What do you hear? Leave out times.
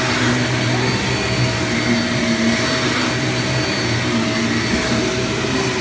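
Upright vacuum cleaner running steadily with a constant whine.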